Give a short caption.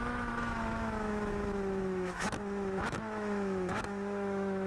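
Ferrari 458 Speciale's naturally aspirated 4.5-litre V8 at full throttle on track.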